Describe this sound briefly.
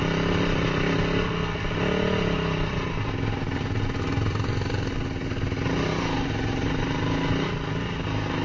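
Dirt bike engine heard close up while riding a rough trail.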